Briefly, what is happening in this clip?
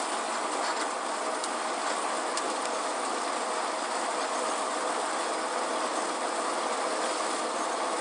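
Kartar TAF 360 rice combine harvester working through the crop: engine and threshing machinery running with a steady mechanical clatter.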